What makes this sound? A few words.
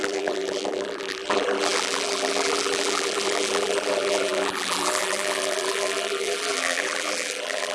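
race car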